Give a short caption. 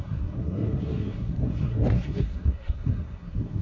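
Wind buffeting the microphone in uneven gusts, a low rumbling rush that rises and falls.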